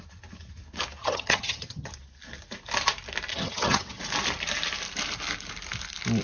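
Small clear plastic bag crinkling and rustling in irregular bursts as it is handled and opened, starting about half a second in.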